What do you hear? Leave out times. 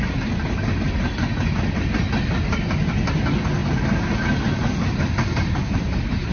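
Freight train passing.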